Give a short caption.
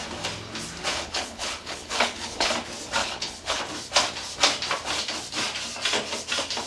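Sewer inspection camera's push cable being shoved down a 4-inch cast iron drain line, making a run of short rubbing, scraping strokes.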